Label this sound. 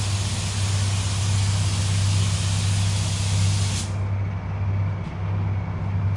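spray gun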